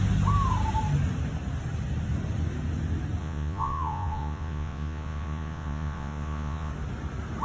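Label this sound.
dove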